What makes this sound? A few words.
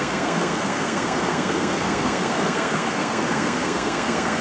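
river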